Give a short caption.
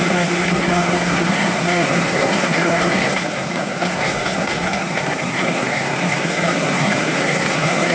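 Ditch Witch JT9 directional drill's engine running steadily, a constant hum under a loud rough mechanical noise.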